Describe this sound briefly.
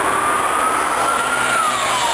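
A siren wailing slowly over steady city traffic noise.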